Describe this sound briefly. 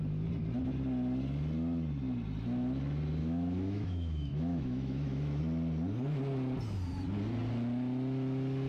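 Turbocharged Chevrolet Chevette engine heard from inside the cabin, revving up and down again and again under hard throttle while drifting.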